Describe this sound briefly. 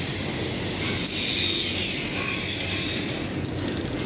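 Electric arc welding on steel: the arc crackles and sputters steadily as a bead is run.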